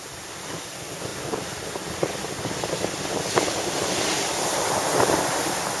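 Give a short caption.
Heavy surf breaking and rushing up the shore, with wind buffeting the microphone.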